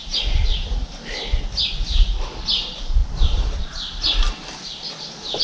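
A small bird chirping over and over, short falling chirps about two a second, with a low rumble beneath and a light click near the end.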